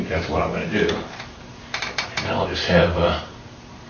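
A man talking quietly or muttering to himself, with a few sharp clicks about two seconds in.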